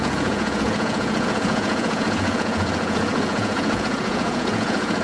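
A small handheld power tool running steadily, with a fast buzz and a steady hum.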